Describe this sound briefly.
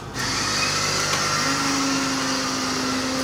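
Rhea KREA coffee vending machine making a cup of coffee.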